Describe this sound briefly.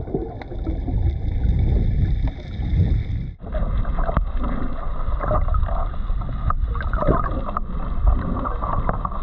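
Underwater sound picked up by an action camera in its waterproof housing: a steady, muffled rumble of moving water with gurgling and scattered clicks.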